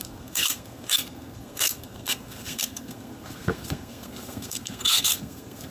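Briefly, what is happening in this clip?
Handheld vegetable peeler scraping strips of skin off a butternut squash in short, quick strokes at an uneven pace.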